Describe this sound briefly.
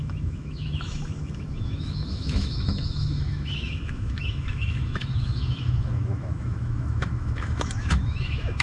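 Songbirds singing in several short phrases of quick repeated chirps, over a steady low outdoor rumble.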